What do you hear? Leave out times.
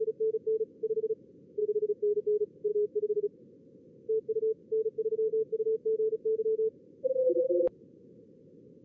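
Morse code (CW) from a contest-logger practice simulator: strings of keyed mid-pitched tones at a few slightly different pitches, as different simulated signals send in turn, over a steady narrow band of simulated receiver hiss.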